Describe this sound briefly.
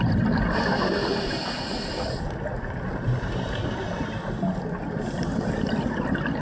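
Scuba regulator breathing heard underwater.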